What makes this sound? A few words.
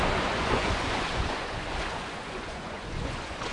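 surf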